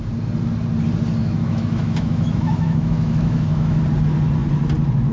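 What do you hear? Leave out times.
1978 Chevrolet C10 pickup's engine heard from inside the cab as the truck pulls away and drives along.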